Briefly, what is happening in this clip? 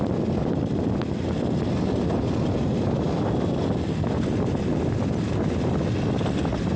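Steady, loud rumble of a moving vehicle with wind noise on the microphone, even throughout with no changes.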